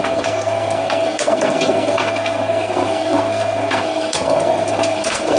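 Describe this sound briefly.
Twin-shaft shredder running with a steady motor hum while its steel cutter discs crack and snap plastic toothbrushes apart in sharp, irregular cracks.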